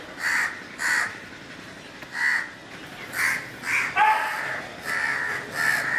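House crow cawing repeatedly, about nine short harsh caws, with a louder, sharper call about four seconds in.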